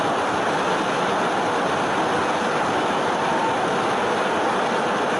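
Audience applauding steadily at the close of the opera.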